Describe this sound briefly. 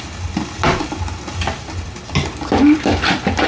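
Wooden spatula stirring rice and broth in a cooking pot: irregular scrapes and knocks against the pot over a faint steady sizzle from the hot pot.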